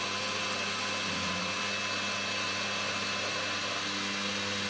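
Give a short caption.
EMCO E-25-TCM CNC lathe's driven live tool, a small end mill, spinning and cutting the chucked part in C-axis milling, a steady high whirr of machine noise.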